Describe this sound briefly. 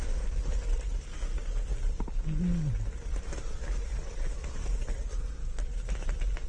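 Wind buffeting the microphone of a camera carried on a moving Xiaomi electric scooter, a steady loud rumble.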